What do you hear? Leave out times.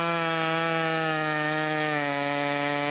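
Stihl two-stroke chainsaw running near full throttle, cutting into the base of a tree trunk.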